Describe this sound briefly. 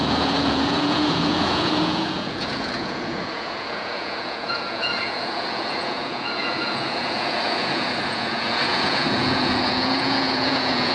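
Heavy tractor-trailer trucks driving past close by, diesel engines running under load over a steady rush of tyre and road noise.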